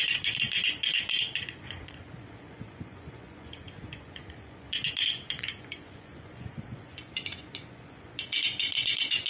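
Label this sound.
wooden rattle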